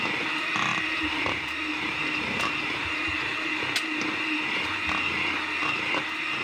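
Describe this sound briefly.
Electric hand mixer running steadily at high speed, its beaters whipping chilled cream in a stainless steel bowl as it thickens and rises.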